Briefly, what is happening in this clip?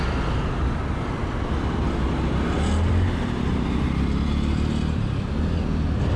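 Street traffic: a steady rumble of car engines and tyres.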